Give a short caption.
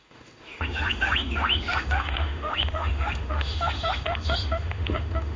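Rapid, high-pitched chirping calls over a steady low hum.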